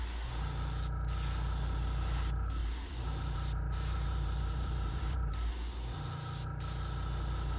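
Airbrush hissing as it sprays paint in short passes. The hiss cuts out briefly about every second and a half as the trigger is let off, over a steady low hum.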